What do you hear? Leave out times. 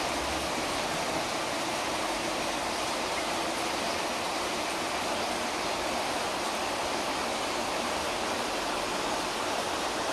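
Steady rush of running water in an aquarium system, even and unchanging.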